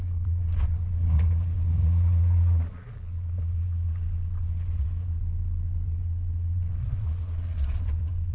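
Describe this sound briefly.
Jeep Wrangler engine running at low speed while rock crawling.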